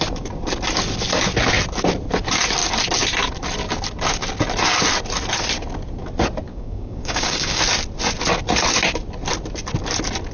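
A cardboard advent calendar being pried and torn open by hand, with paper crinkling: an irregular run of rustling and tearing with a few sharp clicks, and a short lull about six seconds in. The calendar is battered and opens badly.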